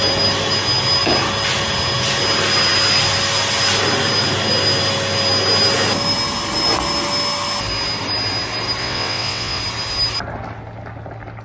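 A steady whir from a household appliance's electric motor, with a faint constant high whine. It cuts off suddenly about ten seconds in, and a low hum stops about two seconds later.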